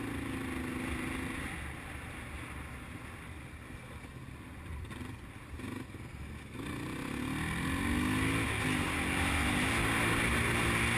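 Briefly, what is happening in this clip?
ATV engine running under way, its pitch rising and falling with the throttle.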